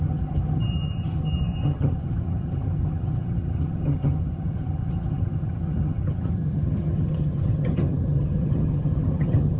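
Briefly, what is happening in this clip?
Newag Impuls 2 electric multiple unit running, heard from inside the carriage.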